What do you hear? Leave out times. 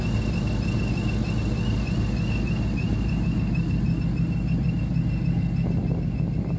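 Supercharged 6.0 LS V8 of a 1955 Chevy step-side pickup idling steadily, with a steady high whine over the engine note.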